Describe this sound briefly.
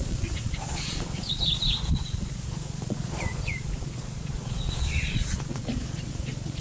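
Birds chirping faintly in the background over a low, steady hum.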